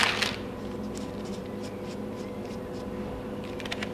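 Parchment paper rustling as it is handled, stopping about half a second in. After that a steady faint hum, with a few soft taps and rubs of fingers on the dough and paper.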